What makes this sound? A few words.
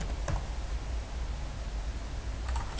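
computer keyboard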